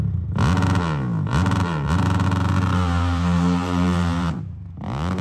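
Dirt bike engine revved in quick blips, rising and falling several times, then held at high revs for about a second and a half as the bike launches from the starting line of the hillclimb. It drops off sharply near the end, then climbs again.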